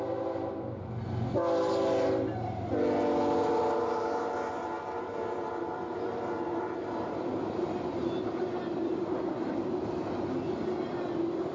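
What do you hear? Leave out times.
BNSF double-stack intermodal freight train passing at speed.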